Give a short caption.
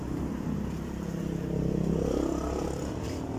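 Steady vehicle running noise from a moving car, broken by cuts between clips. In the last clip one sharp chop of a knife or cleaver on a cutting board as roast chicken is cut up.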